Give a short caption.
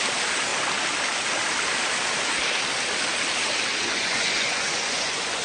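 Waterfall rushing over rocks: a steady, even roar of falling water.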